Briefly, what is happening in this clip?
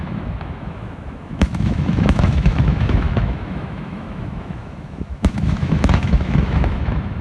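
Aerial firework shells bursting in a pyrotechnic display.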